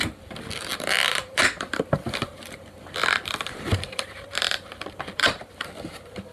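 Clear plastic tray packaging being handled and pulled apart: irregular crinkles, scrapes and sharp clicks, the loudest snaps about one and a half seconds in and again about five and a half seconds in.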